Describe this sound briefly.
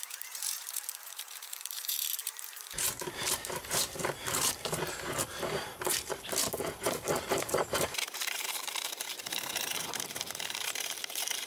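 Rapid, irregular clicks, knocks and scraping from handling and working wooden poles.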